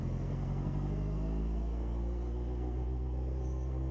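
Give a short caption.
Motorcycle engine running low and steady in slow traffic.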